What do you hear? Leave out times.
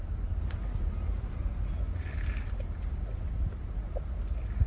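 Insects chirping steadily in a fast, even, high-pitched pulse.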